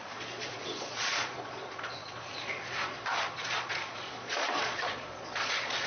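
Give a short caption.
Plastic trowel scooping and stirring loose potting soil in a plastic tray: irregular gritty scrapes and rustles, with a few sharper knocks of the scoop against the tray.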